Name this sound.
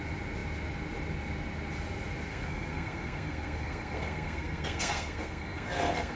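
machine hum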